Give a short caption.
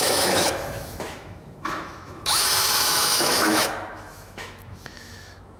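Cordless drill boring screw holes through a sheet-metal spring cleat.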